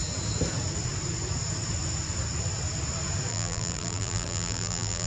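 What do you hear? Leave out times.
Steady chorus of insects buzzing in several high, unbroken tones over a low constant rumble.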